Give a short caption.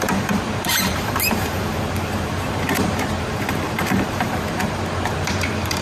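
Scattered light clicks and taps of a screwdriver working the housing screws out of a Sparkular II spark machine, with the loose screws set down, over a low steady hum.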